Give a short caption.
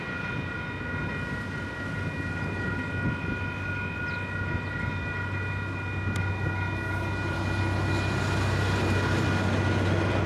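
Level crossing alarm bells ringing steadily.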